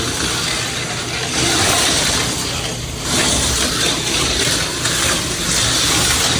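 TYCO HO-scale slot cars running on the plastic track: a hissing whirr of the small cars and their motors that swells and fades several times.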